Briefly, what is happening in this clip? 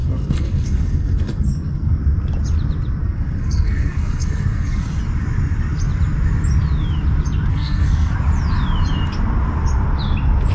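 Birds chirping with many short, quick downward-sweeping calls over a steady low outdoor rumble, with a few sharp clicks.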